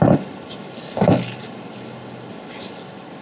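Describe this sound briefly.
Silicone spatula folding and scraping macaron batter around a stainless steel bowl: soft wet scrapes and swishes broken by a few sharp knocks.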